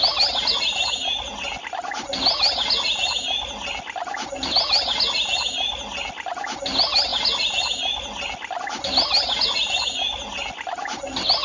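Birds chirping: the same short twittering phrase repeats about every two seconds over a steady background chorus.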